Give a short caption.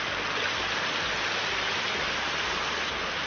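Small mountain stream running steadily over rocks, its little cascades splashing and rushing into a shallow pool.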